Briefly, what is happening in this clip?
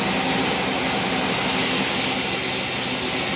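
Band sawmill running steadily, its motor and band blade turning.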